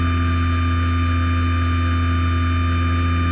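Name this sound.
airplane engine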